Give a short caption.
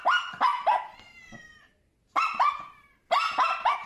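Small dog barks.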